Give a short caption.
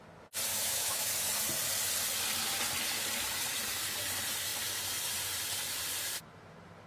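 Kitchen tap water running hard into a plastic colander in a stainless steel sink, a loud steady rush that starts and stops abruptly. After it come a few faint clicks.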